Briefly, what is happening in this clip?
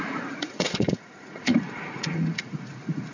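Handling noise of a phone being moved and repositioned inside a car cabin.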